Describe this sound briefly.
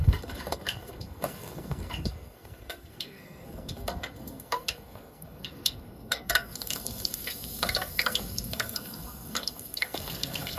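Battered squid deep-frying in a small camping mini fryer pot of hot oil: a sizzling hiss full of scattered crackles and pops, with clicks of chopsticks and the draining rack against the pot.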